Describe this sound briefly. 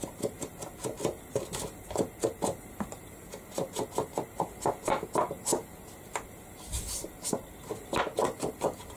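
Ink blending brush dabbing ink onto the edges of a paper card: quick runs of light taps with brief pauses between them.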